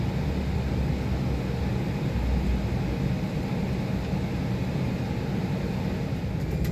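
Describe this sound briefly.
Jet airliner engines heard from inside the cabin: a steady low rumble while taxiing.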